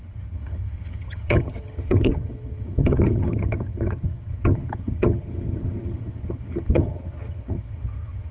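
Knocks and bumps on the plastic hull of an Old Town Predator PDL pedal kayak, with low rumbling, in a run of thumps from about one and a half seconds in until near the end.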